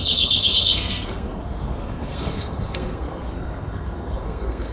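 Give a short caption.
Wild birds chirping and singing.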